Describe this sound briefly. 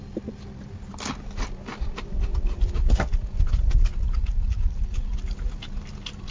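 Dry, crisp biscuit being snapped and crunched: scattered sharp crackles and clicks.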